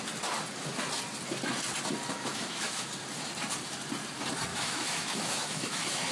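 Irregular crunches and clicks on icy, crusted snow: footsteps of a man and a dog moving about, and chunks of ice being handled and tossed.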